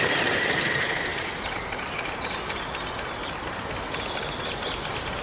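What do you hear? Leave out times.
A 5-inch gauge live-steam model locomotive with its driver aboard running past close by, with quick clicking from the wheels on the track and a steady high tone.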